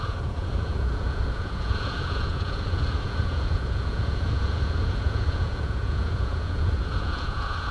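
Wind rushing over the camera microphone during a paraglider flight: a steady, gusty low rumble with a fainter hiss of passing air.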